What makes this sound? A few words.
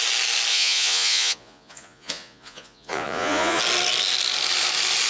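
angle grinder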